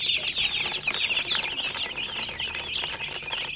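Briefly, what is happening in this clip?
A crowd of domestic chicken chicks peeping continuously, many high cheeps overlapping at once.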